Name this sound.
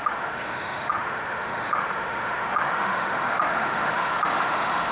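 warning beep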